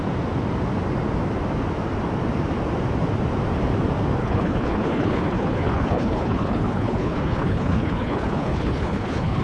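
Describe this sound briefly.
Ocean surf breaking and washing up a sandy beach.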